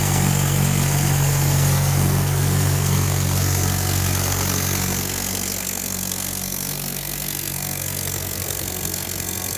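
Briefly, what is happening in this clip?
1946 Ford 2N tractor's four-cylinder flathead engine running steadily, freshly rebuilt with a new gasket set and valve seals and its carburettor rebuilt and tuned.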